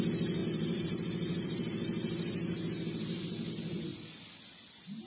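Richpeace two-head perforation machine running. Its head drive makes a steady, rapid mechanical hum for about four and a half seconds, then winds down. It starts up again with a rising pitch near the end, over a steady high hiss.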